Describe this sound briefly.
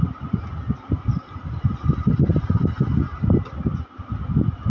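A man's low, wordless vocal sounds in short irregular bursts, made as he mouths along while signing, over a steady faint hum.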